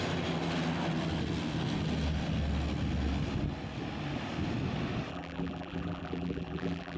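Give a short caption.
ATR twin-turboprop airliner on final approach, its propeller and engine drone swelling as it passes low overhead.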